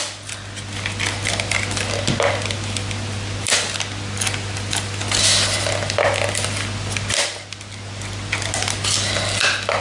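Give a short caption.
Handheld Fast Fuse adhesive tape dispenser drawn along cardstock, with a soft hiss as the adhesive strip unrolls and a sharp click each time a strip ends, about five clicks spread through.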